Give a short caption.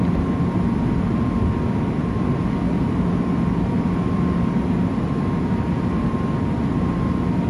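Amtrak passenger train standing at the platform: a steady loud hum from the train, with a low drone and a higher steady tone.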